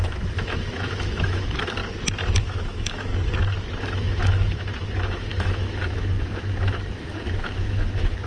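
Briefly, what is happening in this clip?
Wind buffeting the microphone of a camera riding along on a mountain bike at speed on a dirt track, with steady tyre noise and many short clicks and rattles from the bike over the bumps.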